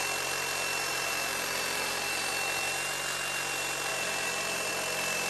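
Cordless reciprocating saw cutting through metal, running at a steady speed with a thin, high, steady whine.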